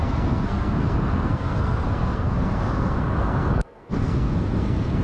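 Steady road and engine noise of a car driving at speed on a highway, with a brief drop to near silence about three and a half seconds in.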